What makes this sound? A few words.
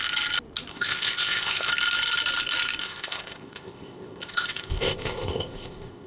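ice stirring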